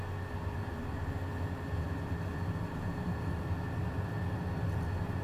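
Beechcraft Premier I jet's Williams FJ44 turbofan engine running, heard inside the cockpit: a steady low rumble with a thin steady whine on top, growing a little louder about two seconds in.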